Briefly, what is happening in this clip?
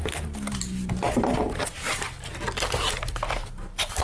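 Packaging being opened by hand: a cardboard box slit and its flaps opened with scattered light clicks and scrapes.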